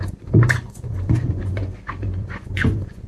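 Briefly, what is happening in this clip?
Brittle sweet tamarind pod shells cracking and crackling as they are peeled by hand.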